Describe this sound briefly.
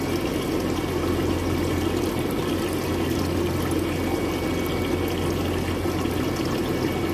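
Steady running water with a low hum from the circulation of a fish-rearing tank, water trickling and pouring without a break.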